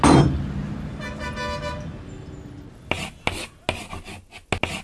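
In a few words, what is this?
chalk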